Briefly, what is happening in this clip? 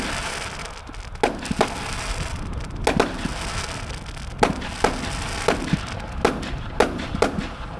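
A 36-shot, 20 mm firework cake firing shot after shot.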